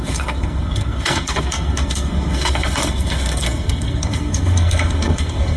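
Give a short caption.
Epson L3150 inkjet printer's mechanism clicking and ticking irregularly over a low motor hum while it runs its head-cleaning cycle.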